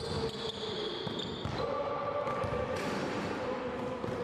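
A basketball thumping a few times on the gym floor, with short sneaker squeaks, echoing in a large gym hall.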